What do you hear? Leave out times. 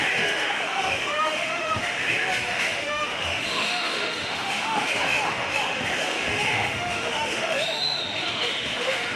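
Basketball game on a hardwood gym court: the ball bouncing, sneakers squeaking several times, and players and spectators calling out and talking over one another.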